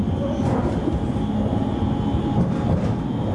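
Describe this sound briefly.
Alstom Citadis tram running along the track, heard from the driver's cab: a steady rumble of wheels on rails with a faint high steady whine, and a few short clicks.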